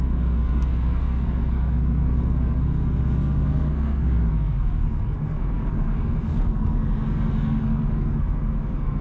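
Car engine and road noise heard from inside the cabin while driving: a steady low hum whose note shifts about halfway through, with one brief click near the start.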